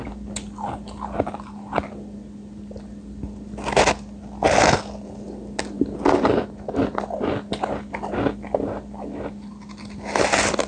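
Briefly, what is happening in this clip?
Refrozen shave ice chunks being bitten and chewed close to the microphone.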